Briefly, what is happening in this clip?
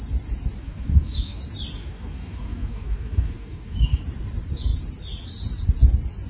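Small birds chirping on and off, in short high falling notes, sometimes several in quick succession. Under them runs a steady high hiss.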